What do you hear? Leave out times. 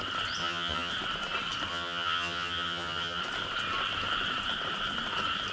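A dense, steady chorus of many frogs calling together after rain, in a lower and a higher pitch band. A few sharp clicks are scattered through it.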